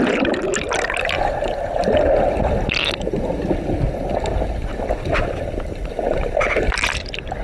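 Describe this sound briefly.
Water gurgling and sloshing around a camera held underwater while snorkeling, with bursts of bubbles and splashing.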